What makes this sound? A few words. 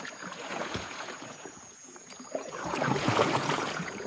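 water splashing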